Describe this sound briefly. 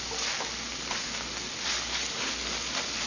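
Fried rice with chopped perilla leaves sizzling in a nonstick frying pan as it is stirred and tossed with wooden spatulas, a steady hiss.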